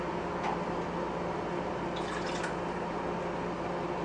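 Water sloshing in a glass marinara jar and pouring into the sauce pot, rinsing out the leftover sauce. It is a steady liquid sound, with a few faint clinks a little after the middle.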